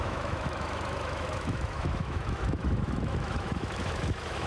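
New Holland farm tractor's diesel engine running as the tractor drives across a field: a loud low rumble with an uneven chugging beat.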